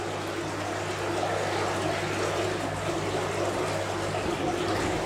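Two submersible drainage pumps running, a steady hum under the rush and splash of water as they pump the tank down.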